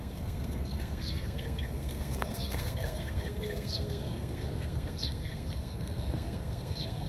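Outdoor ambience: a steady low rumble of wind on the microphone, with birds chirping in the background, short high chirps every second or so.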